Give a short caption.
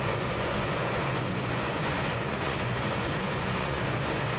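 C-130H Hercules' four Allison T56 turboprop engines running as it taxis: a steady, loud propeller drone with turbine whine.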